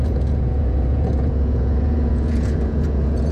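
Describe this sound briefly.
Tow truck's engine running steadily with a constant low drone and a couple of steady hum tones, with light metallic rattles and jingles.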